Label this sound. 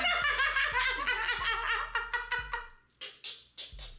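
laughter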